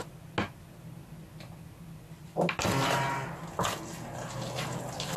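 A wooden spoon stirring mashed potatoes in a stainless steel pot: a few light knocks against the pot, with a stronger knock and a second or so of scraping about two and a half seconds in.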